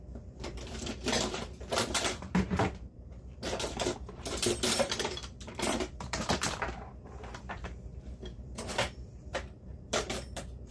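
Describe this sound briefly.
Kitchen utensils clattering and rattling as they are rummaged through, handled and set down on a counter.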